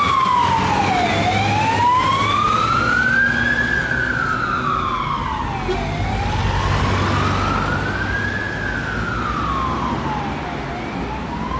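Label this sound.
fire engine siren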